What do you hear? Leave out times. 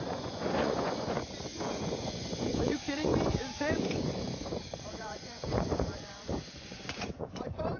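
Loud, steady rush of wind buffeting the microphone during a fast zipline ride, broken by a few short vocal exclamations.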